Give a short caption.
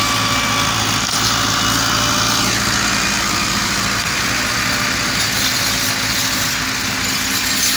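Farm tractor's diesel engine running steadily under load as it drags a rear leveling blade through loose soil, with a few sharp knocks from the machinery.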